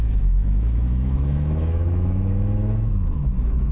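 Highly tuned 2.4-litre five-cylinder engine of a Fiat Marea, heard from inside the car: it runs at low revs, climbs in pitch from about a second in, then drops back sharply a little after three seconds as the throttle is lifted.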